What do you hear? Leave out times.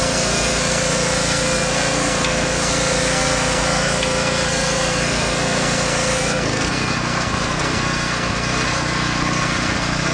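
Pressure washer running steadily while a semi-truck cab is washed.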